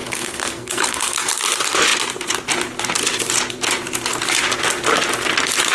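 Clear plastic protective wrap crinkling and rustling in many quick crackles as it is handled and pulled off a new laptop.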